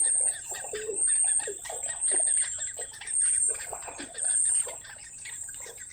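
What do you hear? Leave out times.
Yellow bittern chicks giving faint begging calls and clicks in the nest while the parent feeds them.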